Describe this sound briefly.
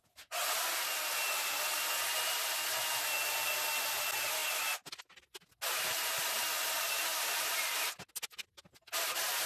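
Clicks and taps of steel being handled and marked.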